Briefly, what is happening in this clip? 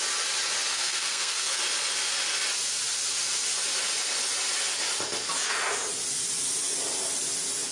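Small plasma cutter with a PT31 torch cutting through metal sheet.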